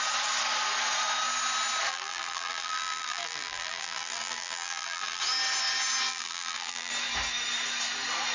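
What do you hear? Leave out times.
Radio-controlled scale cable backhoe's electric motors and gear trains whirring steadily as it digs, swings and dumps its bucket, with high-pitched whines that start and stop again and again as the winches and swing drive run.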